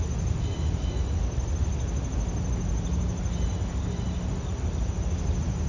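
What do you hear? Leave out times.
Insects trilling steadily at a high pitch over a low background rumble, with faint short chirps now and then.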